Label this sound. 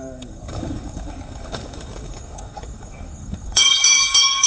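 bell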